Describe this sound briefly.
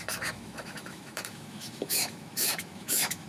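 A marker writing on paper.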